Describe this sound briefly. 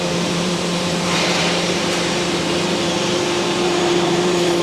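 Cable tray roll forming machine running: a steady hum from its electric drive motors.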